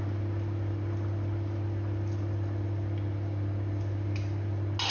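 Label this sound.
hum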